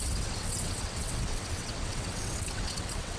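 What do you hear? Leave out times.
Shallow creek water running and trickling over and around a sluice box set in the streambed.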